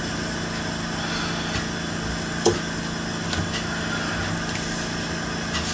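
Chicken drumsticks being dredged and pressed in a ceramic bowl of flour: two faint soft knocks, about two and a half seconds in and at the very end, over a steady low hum.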